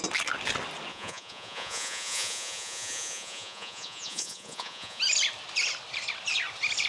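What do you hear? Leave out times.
A wire whisk beating mashed banana batter in a bowl, a long run of quick rhythmic clicks as the wires strike the bowl, with other kitchen scrapes and clinks around it.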